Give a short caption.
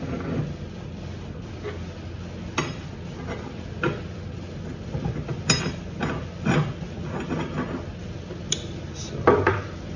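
Machined metal handbrake parts, a lever, aluminium spacers and a brass bushing, clinking and knocking against each other and the tabletop as they are handled. The taps are scattered.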